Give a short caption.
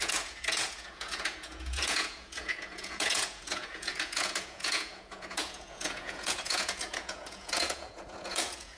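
Marbles rolling down a GraviTrax marble-run tower of plastic track pieces and transparent plates, making many small clicks and clatters at an irregular rhythm.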